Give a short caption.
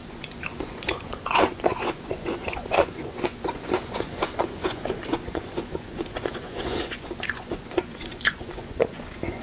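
Close-miked chewing of battered fried chicken tenders, with many short, irregular crunches as the crisp coating is bitten and chewed.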